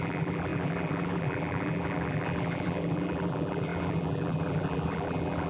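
Popcorn production-line machinery running: a loud, steady mechanical noise with a low hum underneath.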